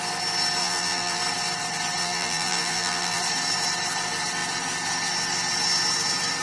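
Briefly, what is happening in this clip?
3040 desktop CNC router milling 4 mm aluminium plate. Its spindle runs at about 10,000 RPM, driving a 3 mm slot end mill at a slow feed of about 100 mm per minute. It makes a steady, unbroken machining whine of several high tones.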